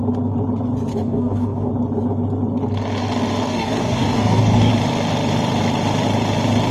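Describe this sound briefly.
Motor-driven sewing machine doing hand-guided embroidery: a steady motor hum throughout.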